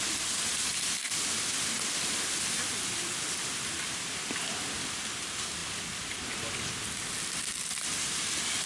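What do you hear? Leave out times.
Coconut husk being torn off on a pointed stake, heard as irregular sharp cracks and ripping, sometimes two or three close together, over a steady hiss.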